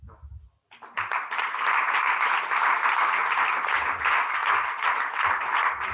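Audience of a few dozen people applauding. The clapping starts suddenly about a second in, runs dense, and begins to thin out near the end.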